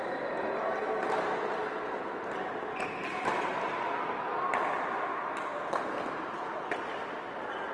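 Badminton rackets striking shuttlecocks: about five sharp, irregularly spaced hits, the loudest about six seconds in, over steady hall noise.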